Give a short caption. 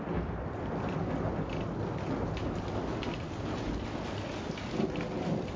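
Thunderstorm: steady rain hissing throughout, with two long rolls of thunder.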